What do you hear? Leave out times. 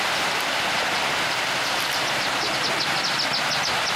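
Steady rushing hiss of hot-spring water running over travertine terraces.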